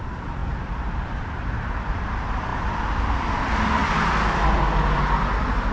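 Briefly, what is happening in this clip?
Steady street traffic, with one vehicle driving past on the road.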